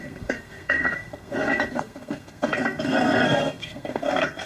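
Steel shift cam of a Yamaha Banshee transmission clinking and scraping against the aluminum crankcase as it is slid into its bore. Two sharp clinks with a brief ring come first, then three spells of metallic rattling and scraping.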